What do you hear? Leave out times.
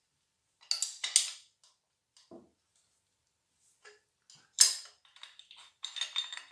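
Irregular sharp metal clinks and short rattles of hand tools and bolts as a wheeled steel cradle is unbolted from a V8 engine block.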